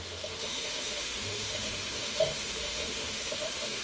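Bathroom tap running steadily into a sink, an even hiss of water.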